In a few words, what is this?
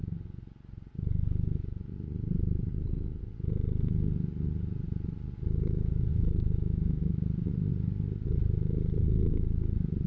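cat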